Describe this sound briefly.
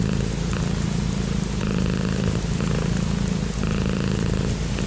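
Long-haired black-and-white domestic cat purring steadily while being petted.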